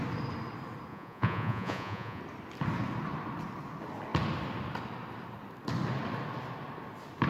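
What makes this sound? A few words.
tennis ball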